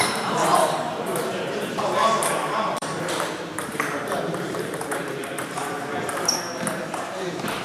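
Table tennis rally: the celluloid ball clicking off paddles and table in quick succession, with a few short high squeaks, over background voices in the hall.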